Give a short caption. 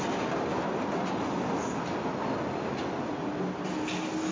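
R62A subway train on the elevated line, its wheels rumbling and clacking over the rail joints as the cars run in past the platform.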